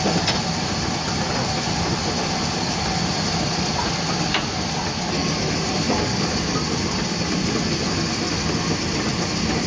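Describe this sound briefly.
Large sawmill band saw running steadily, turned by belt from an electric motor: a continuous mechanical whir with a steady high hiss and a few faint ticks.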